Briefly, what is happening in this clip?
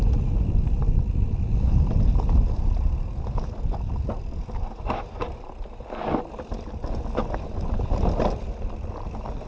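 Wind buffeting the microphone of an action camera on a Canyon Nerve 27.5 mountain bike rolling along the trail.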